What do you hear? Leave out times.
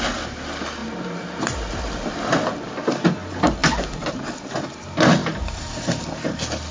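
Tarp rustling and handling noises with scattered knocks and thuds as a heavy tarp-wrapped load is lifted into the metal bed of a Nissan pickup truck.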